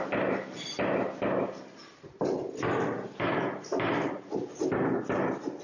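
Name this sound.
block on tile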